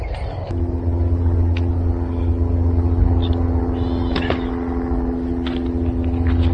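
A motor or engine running steadily: a low rumble with several steady tones that sets in abruptly about half a second in. A few short, sharp clicks and taps sound over it.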